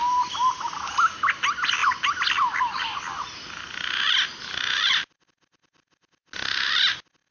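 Green pigeons (punai) calling: a few rising whistles, then a quick run of sweeping whistled notes, cutting off abruptly about five seconds in. After a second of silence a short burst of calls returns near the end.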